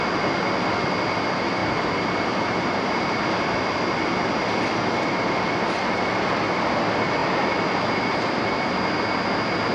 Joys Entry, Belfast, UK - The Entries
Recording of a nearby generator producing a constant electrical hum, birds flying above, and voices resonating within the alleyway.
27 March 2021, ~17:00